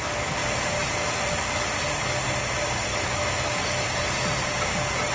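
Revere Model 85 8mm film projector running: a steady whir of its motor, fan and film mechanism, with a thin steady tone running through it.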